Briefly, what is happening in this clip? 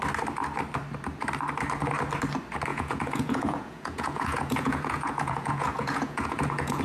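Fast, continuous typing on a Hacker KN01 electro-capacitive (Topre-style) keyboard with 45 g switches, giving the soft, bubbly keystroke sound these switches are known for. It breaks off in a few brief pauses.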